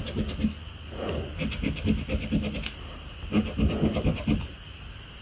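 A coin scraping the coating off a Cashword scratchcard's squares, in three faint bursts of rapid back-and-forth strokes.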